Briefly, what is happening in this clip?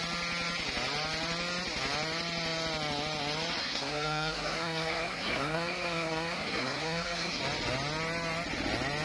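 Homemade circular saw running and cutting through wood.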